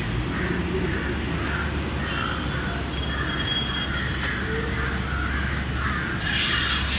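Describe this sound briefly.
Crows cawing in a quick, even run of calls, with a few higher bird chirps.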